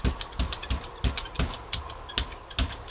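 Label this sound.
paint brayer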